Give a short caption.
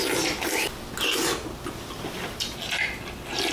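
A person eating and slurping soup, drinking it straight from the bowl's rim in several short, separate slurps.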